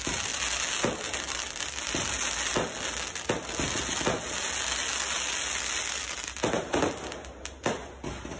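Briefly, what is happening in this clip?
Aerial fireworks bursting overhead: sharp bangs at irregular intervals with crackling and hissing between them.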